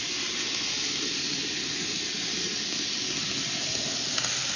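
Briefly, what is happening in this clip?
N gauge model trains running on TOMIX plastic cant track: a steady hissing rattle of small wheels and motors.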